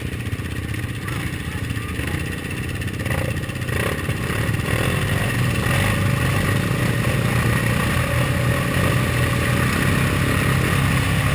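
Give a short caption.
ATV engines running steadily while riding through mud, heard through a helmet-mounted camera.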